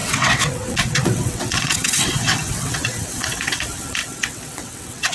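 Light, irregular clicks and taps of small craft items being handled on a tabletop, with a quick cluster of clicks about one and a half seconds in.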